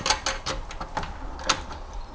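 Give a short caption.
Ratchet clicking as a nut is run onto a grille button bolt.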